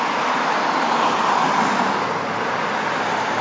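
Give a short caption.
Road traffic noise.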